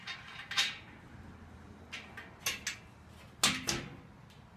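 A series of light metal clinks and knocks from a bolt and steel bed-frame angle iron being handled and fitted together, the loudest a close pair about three and a half seconds in.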